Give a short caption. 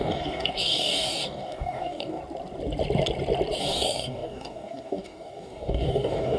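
Muffled underwater noise heard through a camera housing.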